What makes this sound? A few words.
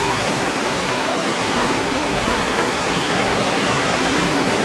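water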